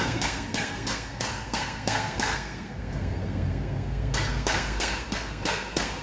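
Hammer striking metal in quick, even blows, about three a second, stopping for under two seconds midway and then starting again.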